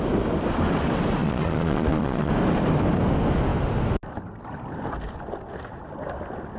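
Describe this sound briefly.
Surf water rushing and wind buffeting a board-mounted action camera's microphone as a stand-up paddleboard rides a wave.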